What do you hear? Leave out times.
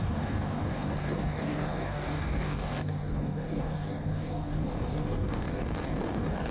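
Heavy military vehicles, a wheeled armoured personnel carrier and army trucks, driving past with their engines running steadily. Wind buffets the microphone.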